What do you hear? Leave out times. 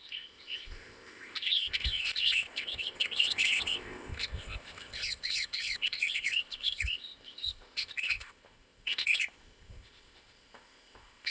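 Sooty-headed bulbul (kutilang) calling loudly.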